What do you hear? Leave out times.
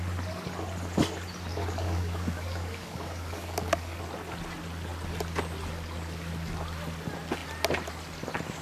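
Outdoor ambience on a forest trail.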